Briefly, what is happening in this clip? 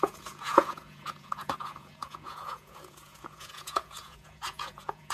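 A stir stick scraping and tapping against the inside of a paper mixing cup in short, scratchy strokes, working the last of the resin out of the cup.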